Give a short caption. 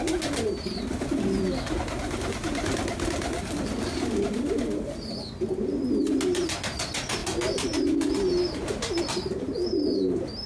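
Domestic pigeons cooing, a warbling low call that goes on throughout.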